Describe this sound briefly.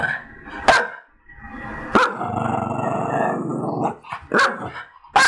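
Small dog growling and barking in play, with a few sharp barks between longer stretches of growling.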